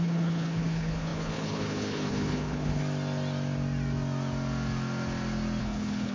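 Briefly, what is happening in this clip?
Yamaha MT-07 parallel-twin engine run hard on a roller power dyno.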